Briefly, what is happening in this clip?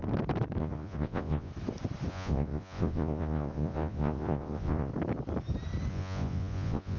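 Rushing water of a shallow, rocky mountain river running over rapids, with wind buffeting the microphone in gusts.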